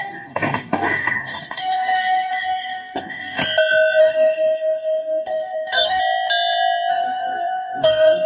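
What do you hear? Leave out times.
Several handmade metal goat bells shaken together by hand, their clappers striking rapidly in a continuous clanging ring. The pitch shifts a few times as a different set of bells is rung.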